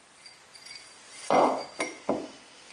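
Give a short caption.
Rotatape measuring wheel's metal wheel disc being handled, turned over and set down on a wooden workbench: about ten separate short knocks and clinks with quiet between them.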